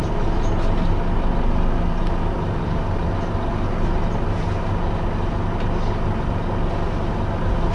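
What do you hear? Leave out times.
Scania OmniLink bus heard from inside the saloon: its diesel engine running steadily.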